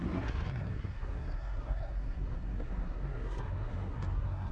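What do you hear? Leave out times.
Propeller engine of a small high-wing plane running with a steady drone, heard from inside the cabin.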